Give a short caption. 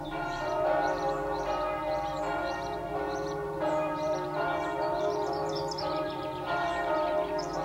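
Several church bells in the church tower at Picquigny castle ringing together in a continuous peal. Their strokes at different pitches overlap, and the ringing hangs on without a break.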